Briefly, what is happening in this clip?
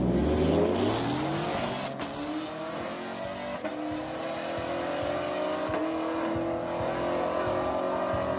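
Two drag cars launching off the line and racing down the strip, their engines revving hard.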